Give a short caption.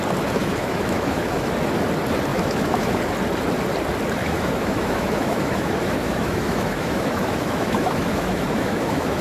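Shallow mountain stream rippling over rocks.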